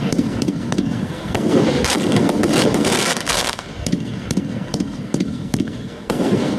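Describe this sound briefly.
Evolution Fireworks 'Winternight' compound cake firing shot after shot: many sharp bangs and pops in quick succession, with swells of crackle and hiss as the bursts break.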